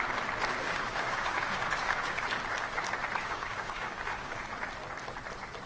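Audience applauding, a dense patter of hand claps that thins out over the last couple of seconds.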